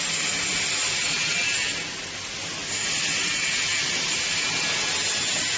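Steady, loud hiss of machinery noise on a factory floor, with a brief dip about two seconds in.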